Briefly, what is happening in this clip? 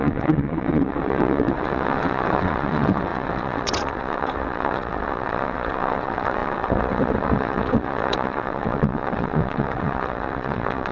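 Steady rain with scattered sharp drop ticks.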